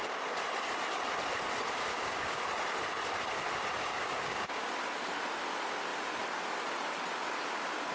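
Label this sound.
river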